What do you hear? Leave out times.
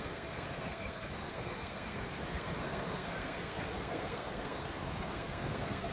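Steady rushing of an automatic train-washing plant at work: high-pressure water sprays and rotating brushes scrubbing the side of a passenger coach as it moves slowly through, with a low rumble underneath.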